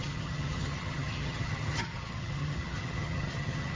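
Busy market din: a steady rumble with a thin steady whine over it and a few sharp knocks, cutting out for an instant near the end.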